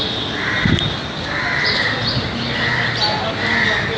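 A series of short, harsh animal calls repeating roughly once a second over steady outdoor background noise, with a single sharp thump about a second in.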